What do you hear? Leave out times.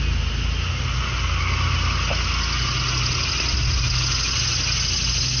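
An engine running steadily throughout.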